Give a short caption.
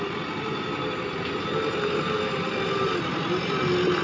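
A JCB Eco Xpert backhoe loader's diesel engine running and revving as it works.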